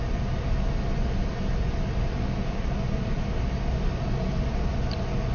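Car engine idling steadily while still cold, heard inside the cabin as a low, even rumble with a faint steady hum above it.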